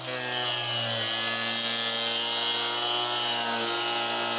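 Cordless angle grinder with a cutting wheel running steadily while cutting around the plastic guard tube of a tractor PTO shaft, a steady whine that sags slightly in pitch now and then under load.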